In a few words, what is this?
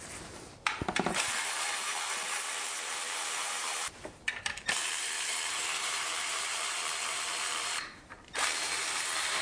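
cordless ratchet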